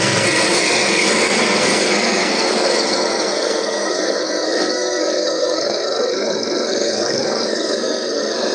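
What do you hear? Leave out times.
Small engine of a BCS 730 two-wheel tractor with rotary tiller running.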